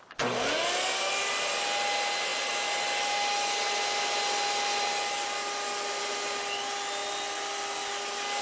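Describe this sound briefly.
Hoover WindTunnel upright vacuum cleaner switched on: a couple of light clicks.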